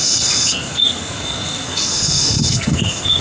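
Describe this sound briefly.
Golden-headed cisticola singing.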